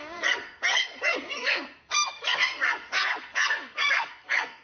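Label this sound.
puppy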